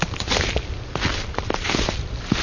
Walking on snow in woods Figuried
Recorded this on my Tascam Dr60D using my Rode NTG2 Shotgun mic. Just me walking through some snow we got yesterday